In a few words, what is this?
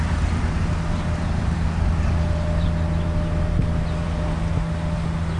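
soccer ball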